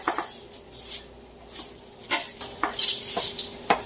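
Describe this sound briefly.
Dry raffia strands and sneezeweed stems rustling and crackling as they are handled and tucked into the arrangement, with scattered light clicks.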